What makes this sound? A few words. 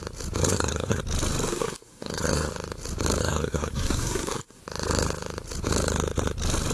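cat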